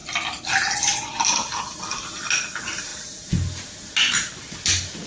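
Fizzy sparkling water poured from a glass bottle into a glass with ice for about two seconds, followed by several sharp glass clinks and one dull knock as glassware is handled and set down on the table.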